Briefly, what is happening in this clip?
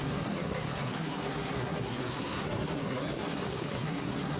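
Many small motorcycle and scooter engines running together in a moving group ride, a loud steady mix of engine hum and road noise. Several bikes rev up and back down at times.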